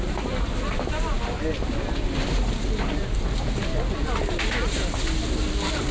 Hamburg Große Bergsstr. - fruit & veg. store, plastic bags
Altona, turkish fruits and vegetables store, outside market, sound of little plastic bags
Hamburg, Germany, 31 October 2009